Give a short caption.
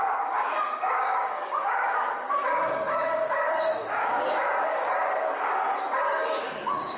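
Dogs barking and yipping excitedly almost without pause, the calls overlapping and echoing in a large hard-walled hall.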